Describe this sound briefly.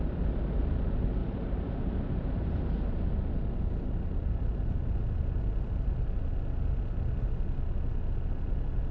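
Car road and engine noise while driving.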